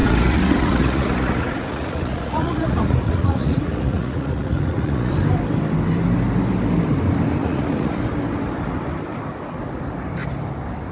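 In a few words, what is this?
bus engine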